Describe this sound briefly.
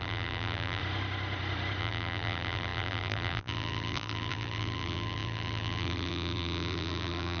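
Yamaha MT-09's 847 cc three-cylinder (CP3) engine running steadily.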